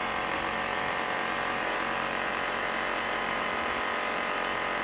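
Honda suitcase inverter generator's small four-stroke engine running at a steady even speed, its carburetor freshly cleaned with Seafoam fuel system cleaner after the engine had been hydrolocked with oil.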